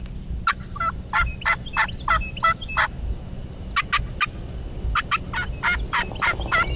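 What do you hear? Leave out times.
Turkey yelping: several runs of quick, evenly spaced notes.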